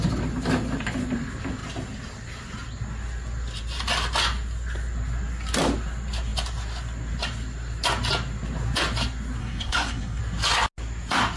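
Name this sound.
knocking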